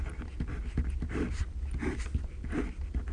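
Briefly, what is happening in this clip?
Ballpoint pen writing on paper: a quick, irregular run of short scratchy strokes as letters and brackets are drawn, over a low steady hum.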